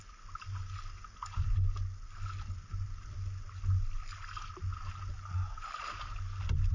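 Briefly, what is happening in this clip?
Small boat on the water: irregular low rumbling and knocking as the hull rocks and the diver shifts and handles gear aboard, over a steady high hum.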